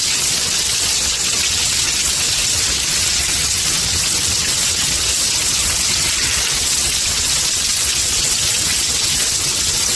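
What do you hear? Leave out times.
Steady rain from a rainstorm, a dense, even hiss of many drops hitting surfaces.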